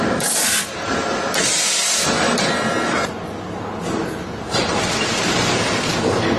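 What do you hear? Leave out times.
Automatic bagging machine running with a steady mechanical hum.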